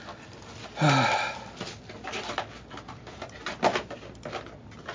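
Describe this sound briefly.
Light clicks and taps as card boxes are handled and a computer mouse is clicked.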